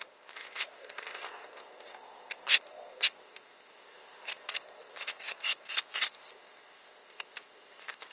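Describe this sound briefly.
Metal shovel blade scraping and striking the hard court surface as it pries up caked dirt and grass, in short, irregular strokes with brief pauses between them.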